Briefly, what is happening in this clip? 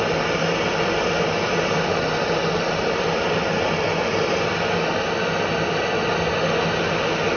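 Gas torch burning with a steady, unbroken rushing noise, heating the copper boiler parts for silver soldering.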